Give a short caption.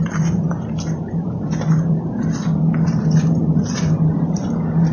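Footsteps on the wet stones and gravel of a shallow stream bed: irregular crunching and clacking steps as stones shift and knock together underfoot, over a steady low hum.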